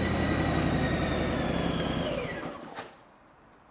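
Car engine running steadily, then switched off a little over two seconds in, its hum and high whine falling away, followed by a single click.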